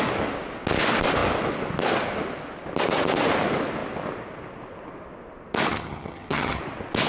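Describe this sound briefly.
Pyroland Hair Force One firework battery firing a long string of shots that burst into gold glitter, each bang fading out behind it. The shots come in three volleys.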